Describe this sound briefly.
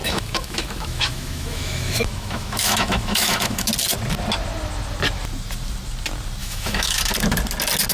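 Hand ratchet with a Torx socket clicking in two quick runs as the seat bolts are backed out.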